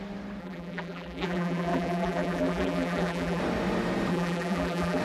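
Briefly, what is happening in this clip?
Steady low engine drone of a large ship under way.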